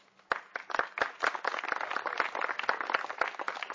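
Applause: a group of people clapping, beginning about half a second in.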